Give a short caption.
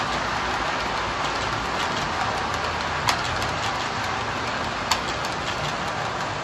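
Model passenger coaches rolling along the track: a steady rumbling whir of small wheels on the rails.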